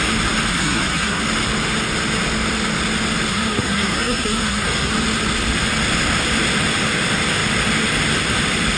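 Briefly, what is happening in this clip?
A jet ski's engine runs at a steady cruising speed, giving a constant hum, over an even rush of water and wind.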